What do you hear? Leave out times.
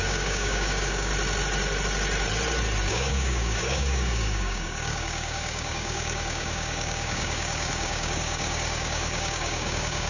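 Kubota DC95 combine harvester's diesel engine running steadily.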